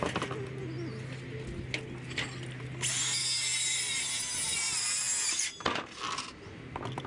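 Makita cordless circular saw cutting through a plywood sheet for about two and a half seconds, starting a little over two and a half seconds in and stopping abruptly. Knocks from the board and saw being handled come before and after the cut.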